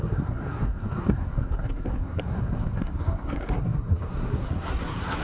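Gemini roller coaster train running along its track: a steady low rumble of the wheels, with wind buffeting the microphone.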